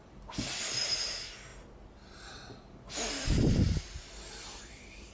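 A child huffing and puffing like the wolf blowing at a house: two long, hard blows of breath, each about a second and a half, with a quick breath drawn in before each. The second blow also rumbles on the microphone.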